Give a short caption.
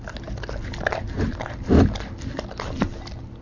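A German Shepherd eating pizza close to the microphone.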